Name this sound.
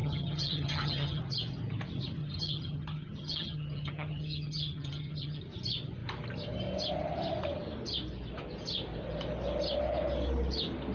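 bird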